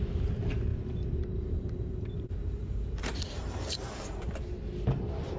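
A metal door latches with a click about three seconds in and shuts with a thud near the end, over a steady low rumble and hum.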